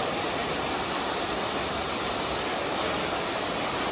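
Water of the Trevi Fountain cascading over its rock ledges and basin rims, a steady rushing splash.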